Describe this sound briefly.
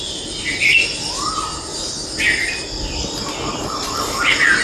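A metal spatula stirring and scraping pork and potatoes in a steel kadai.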